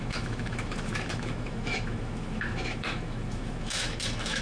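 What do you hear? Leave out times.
Scattered small clicks, taps and rustles of plastic condiment bottles, caps and utensils being handled at a table.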